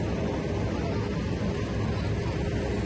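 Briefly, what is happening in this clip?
Heavy-haul truck moving a refinery reactor on its multi-axle trailer: a steady, loud diesel engine drone with a constant hum in it.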